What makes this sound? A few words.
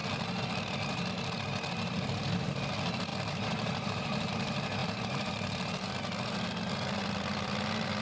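tractor engine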